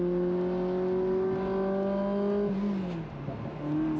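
Ferrari 360 Spider's V8 pulling in gear, its pitch slowly rising, heard from inside the cabin. About three seconds in the pitch drops sharply as the F1 paddle-shift gearbox changes up. There is a brief dip in sound, then the engine carries on at a lower pitch.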